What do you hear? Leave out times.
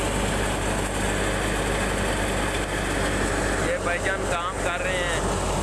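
Tractor-driven wheat thresher running steadily at working speed: a constant engine and machine hum with steady tones.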